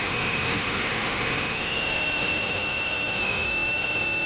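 Bosch SDS rotary hammer drill running a core bit into a masonry wall on rotation only, hammer action off: a steady high whine over the grinding of the bit cutting the masonry.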